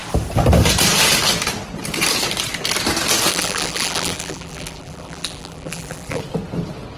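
Baby monkey biting and chewing on a frozen red ice pop: irregular crunching and clicking, loudest about half a second in.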